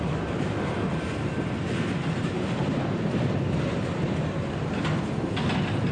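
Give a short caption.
Freight train of covered grain hopper cars rolling past close by: a steady rumble of steel wheels on rail with clickety-clack over the rail joints.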